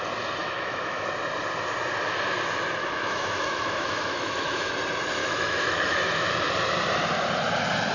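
Turbine-powered scale model Mil Mi-24 helicopter in flight: a steady high turbine whine over the rotor noise. Its pitch sags slowly, then climbs again near the end, and it gets a little louder in the second half.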